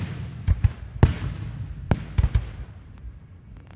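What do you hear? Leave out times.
Fireworks display going off.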